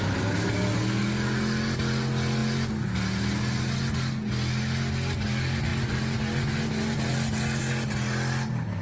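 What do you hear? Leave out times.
V8 engines of demolition derby cars running hard and revving. The pitch repeatedly falls and climbs again as the drivers back off and accelerate.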